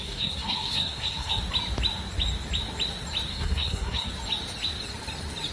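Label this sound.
bird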